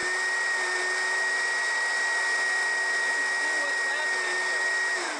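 Oreck XL upright vacuum cleaner running with a steady whine: it comes up to speed at the start and winds down with a falling pitch near the end as it is switched off. The brush roll is wound with string, which stops it turning properly, so the vacuum has suction but the brush does no cleaning.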